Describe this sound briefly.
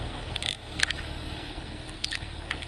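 Heavy truck engine running steadily at a low, even rumble.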